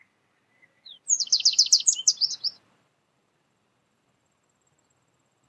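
A goldfinch singing one quick twittering phrase of about ten rapid high notes, lasting about a second and a half and starting about a second in.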